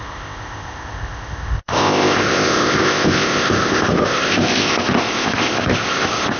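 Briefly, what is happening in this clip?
A steady low outdoor noise.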